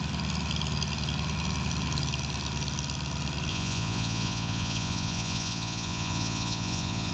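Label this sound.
tractor engine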